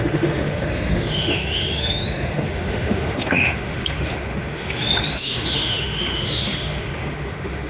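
Small birds chirping in the background, short high calls sliding down in pitch. A splashy background of water stirred by the turtles being handled in a shallow tub, with two short louder noises about three and a half and five seconds in.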